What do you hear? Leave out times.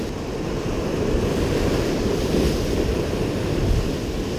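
Ocean surf washing and breaking over rocks, with wind on the microphone.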